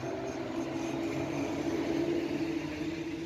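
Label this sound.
passenger train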